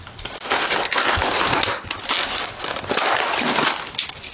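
Rigid clear plastic clamshell packaging of a door lock set being cut and pried open: a run of sharp crinkles, cracks and snaps of stiff plastic.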